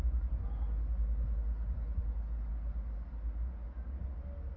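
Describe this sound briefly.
A steady low rumble in the background.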